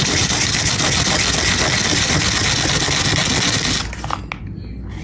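A disc scraped rapidly back and forth against a textured wall, a fast rasping rub of many quick strokes that stops about three and a half seconds in.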